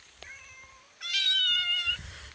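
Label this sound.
kitten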